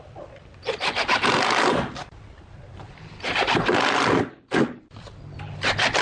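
Makita cordless impact driver driving screws through steel corner brackets into a pine bed frame, in three main bursts of a second or so each and a short blip between them, each burst a dense rattling of the driver's hammer as the screw bites into the wood.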